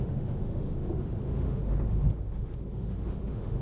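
Car in first gear crawling over a rocky dirt road, heard from inside the cabin: a low engine drone and a rumble of tyres and suspension on loose stones, with one jolt a little after two seconds in.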